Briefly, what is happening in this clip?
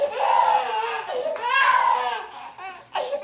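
Baby wailing in about four long, high-pitched cries with short gasps between them: a tired baby crying at bedtime for its mother.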